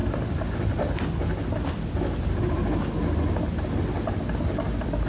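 Ballpoint pen writing on paper: faint, light scratching strokes as a line of words is written out.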